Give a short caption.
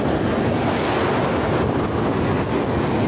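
Shallow surf washing up onto a sandy beach, with wind buffeting the microphone.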